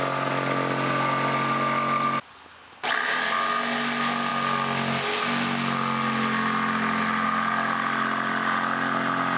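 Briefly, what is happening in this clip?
Corded electric jigsaw cutting plywood: a steady motor whine with the buzz of the blade, in three long runs. Each run starts with a rising whine, and the first winds down with a falling whine before the saw starts again.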